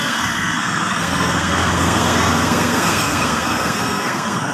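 Road traffic: a motor vehicle's engine running close by, a steady noise that swells slightly about two seconds in and then eases.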